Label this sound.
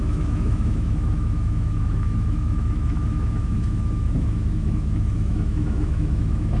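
van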